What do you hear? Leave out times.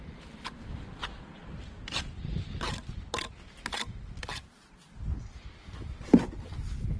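Steel brick trowel working mortar: scooping it off a spot board and buttering bricks, heard as irregular sharp scrapes and clinks of steel on mortar and brick.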